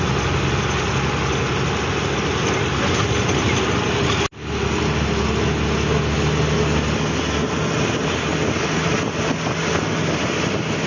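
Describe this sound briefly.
Twelve-wheel truck's engine running steadily with road noise, heard from the cab while driving.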